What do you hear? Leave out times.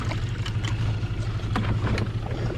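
Boat's outboard motor running steadily at low trolling speed, a continuous low hum, with wind and water noise over it.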